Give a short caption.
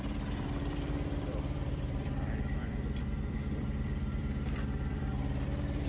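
Truck engine idling steadily, low-pitched and even.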